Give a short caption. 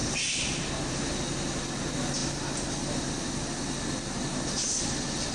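Electrically and pneumatically driven automatic bitumen bag filling and packaging line running: a steady mechanical hum.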